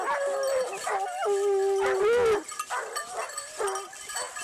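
A pack of scent hounds, Gascon hounds among them, baying in chorus as they work a scent trail. Several dogs give long, drawn-out bays that overlap.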